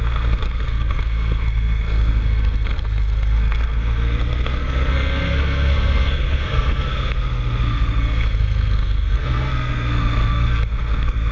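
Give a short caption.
Motorcycle engine pulling up a winding climb, its pitch rising and falling several times as it accelerates and eases off through the bends, over a steady low rumble.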